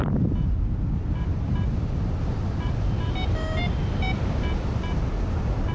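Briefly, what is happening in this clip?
Wind buffeting a camera microphone in paraglider flight: a steady low rumble.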